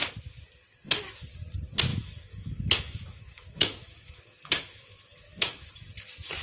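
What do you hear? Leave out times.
A long stick beating a pile of dried bean plants to thresh the beans from their pods.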